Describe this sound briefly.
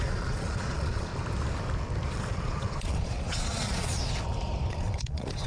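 Wind rumbling on the microphone, steady throughout.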